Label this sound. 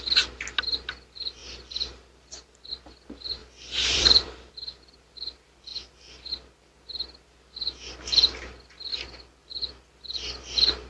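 cricket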